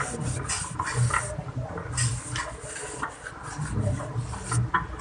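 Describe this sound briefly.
Fingers working dry potting mix in a shallow metal bonsai pot: faint, irregular gritty scratching and small clicks.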